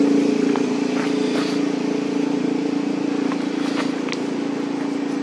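A steady engine hum, like a motor vehicle running, easing off slightly over the first second or two, with a few faint scattered clicks over it.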